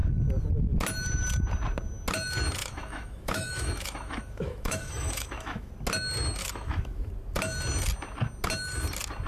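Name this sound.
rifle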